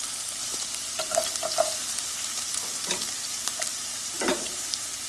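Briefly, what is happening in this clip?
Sliced red onion, garlic and ginger sizzling in hot oil in a nonstick pan, with a wooden spatula stirring and knocking against the pan now and then.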